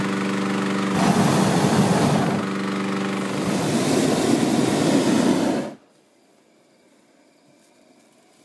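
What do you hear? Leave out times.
Hot air balloon's propane burner firing into the envelope to heat the cold-inflated balloon.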